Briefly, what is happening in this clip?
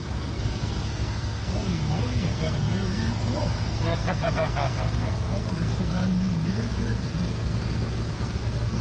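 The 1938 Graham's supercharged straight-six running steadily as the car drives along, heard from inside the cabin with road noise.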